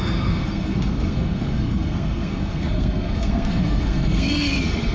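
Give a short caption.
GT6NU low-floor tram heard from on board while running along the track: a steady, loud rumble of wheels on rails.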